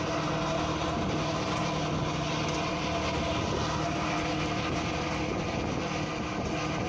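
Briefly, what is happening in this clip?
Tour boat's engine running with a steady hum, heard from the open deck over a rushing of wind and water.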